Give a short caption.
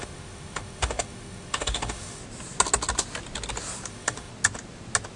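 Computer keyboard typing in short bursts of keystrokes.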